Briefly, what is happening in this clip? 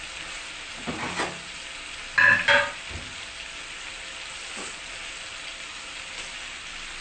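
Shrimp frying in a non-stick pan with a steady sizzle, stirred with a wooden spoon that knocks and scrapes against the pan.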